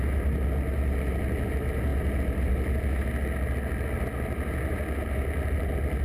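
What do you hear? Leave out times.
Boat propeller drives turning under power, heard from underwater.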